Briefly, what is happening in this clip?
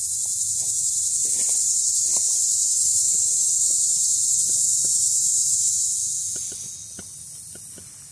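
Dry leaf litter rustling and crackling.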